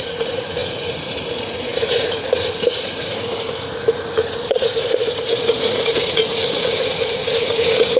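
Raw sausages sizzling as they brown in olive oil in a stainless steel billy pot, stirred with a wooden spoon. The spoon knocks against the pot every second or so, and each knock rings briefly.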